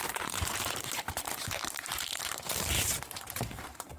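Clear plastic wrapping crinkling as it is handled and pulled off a notebook, in a run of sharp crackles that is loudest at the start and dies down near the end.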